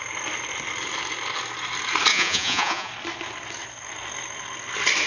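Small die-cast toy cars clattering on a plastic loop track: a steady mechanical rattle that swells about two seconds in and again near the end.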